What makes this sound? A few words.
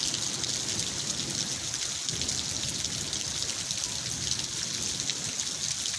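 rain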